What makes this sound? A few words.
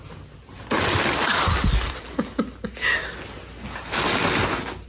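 cat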